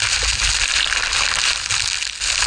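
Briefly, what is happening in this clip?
Waterfall pouring down close by: loud, rough rushing noise, with wind and spray buffeting the camera's microphone into an uneven rumble and crackle.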